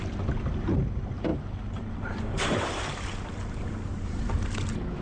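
A boat's motor running steadily on open water, with wind buffeting the microphone and a few knocks. About two seconds in there is a short splash of water as a weighted crab trap goes over the side.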